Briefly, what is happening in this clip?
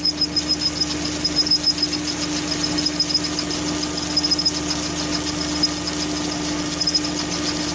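Chinese mini lathe running with a steady motor whine while an end mill in the chuck cuts a slot in brass tube held in a toolpost vice.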